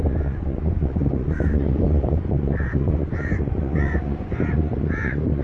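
Crows cawing repeatedly, a few spaced caws at first, then quicker runs of about two caws a second from the middle on, over a steady low rumble.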